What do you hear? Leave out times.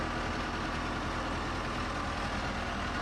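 Skytrak telehandler's diesel engine idling steadily.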